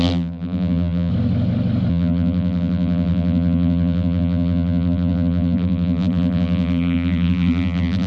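L5P Duramax 6.6-litre V8 turbo-diesel cranking and catching about half a second in, then idling steadily on its first start after an oil change, while the new oil filter fills and oil pressure builds.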